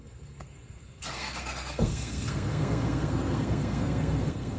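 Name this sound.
car engine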